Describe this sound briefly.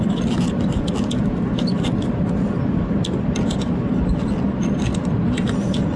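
Steady low hum with faint scattered ticks and small scrapes of a soldering iron tip and a metal pick working against the typewriter's escapement dog.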